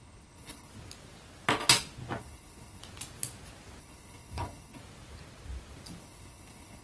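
Scattered plastic clicks and taps of Lego Technic parts being handled and fitted together, as an axle is pushed through a beam and gears are slid onto it. The loudest clicks come about one and a half seconds in.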